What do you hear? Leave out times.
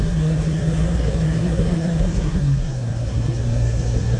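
Chevrolet Chevette 1.6 four-cylinder engine pulling the car along, heard from inside the cabin.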